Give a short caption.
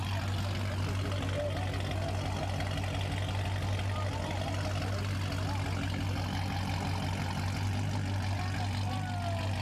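Dodge Charger V8 idling steadily.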